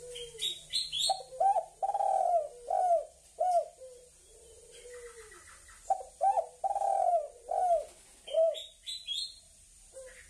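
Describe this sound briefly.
Spotted dove (tekukur) cooing.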